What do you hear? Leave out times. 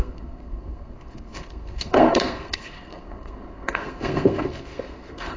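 A few short, sharp knocks and clicks.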